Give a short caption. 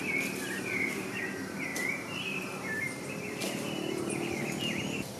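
Woodland ambience with many small birds chirping.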